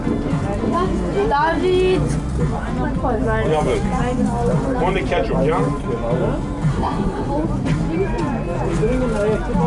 berlin, werbellinstraße: flohmarkt, imbiss - the city, the country & me: flea market, snack stall
woman putting bottles in the fridge, venders and visitors of the flea market
the city, the country & me: april 17, 2011
Berlin, Germany, 17 April